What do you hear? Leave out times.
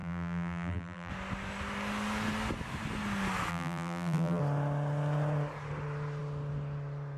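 Ford Fiesta Mk7 petrol four-cylinder through a stainless Cobra Sport cat-back exhaust. The car first drives past, its engine note climbing and dropping with tyre noise.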